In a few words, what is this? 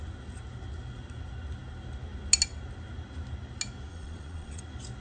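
chopsticks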